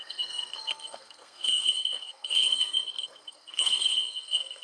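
Crickets chirping in a steady high trill, swelling louder in three bouts around the middle.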